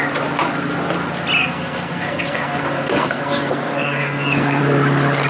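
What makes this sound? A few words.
outdoor ambience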